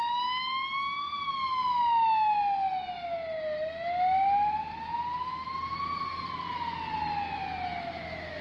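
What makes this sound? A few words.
siren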